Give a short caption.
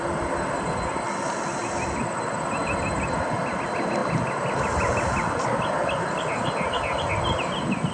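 Distant jet engines of an Airbus A320-family airliner at takeoff power, a steady rumble that slowly swells.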